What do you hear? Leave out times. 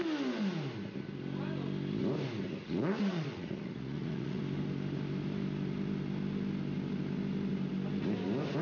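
Kawasaki ZX-4RR's 399 cc inline-four idling through an aftermarket slip-on muffler, with quick throttle blips that rise and fall in pitch.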